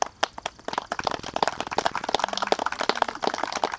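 A small group of people applauding: a few scattered claps at first, then dense, steady clapping from about a second in.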